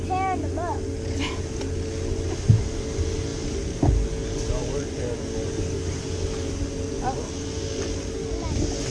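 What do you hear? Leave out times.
Steady hum of a bass boat's electric trolling motor.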